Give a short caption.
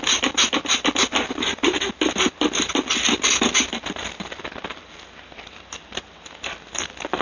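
Bead-filled slime being stretched and squeezed by hand while activator is worked into it, crackling and crinkling with many tiny pops.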